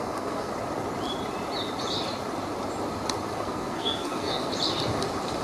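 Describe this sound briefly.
Outdoor ambience: a steady low rushing noise.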